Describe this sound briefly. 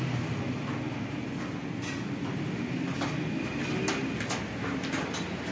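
A road vehicle running in traffic: a steady engine hum over road noise, with scattered short clicks and knocks.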